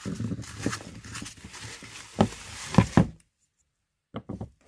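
Bubble wrap rustling and crinkling as a trinket box is unwrapped, then three sharp knocks as the box is handled, the loudest near the middle. The sound cuts out for about a second, followed by a few light clicks.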